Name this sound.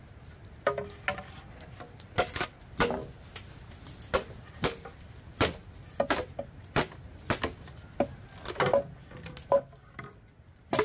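chopping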